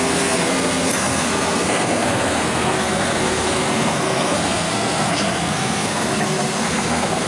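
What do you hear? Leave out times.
Diesel engine of a loaded logging truck running steadily under load as it crawls along.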